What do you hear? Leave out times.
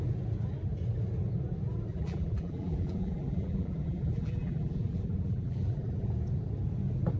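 Busy street ambience: a steady low rumble of traffic with indistinct voices, and now and then the short ringing clink of steel spoons and plates being handled.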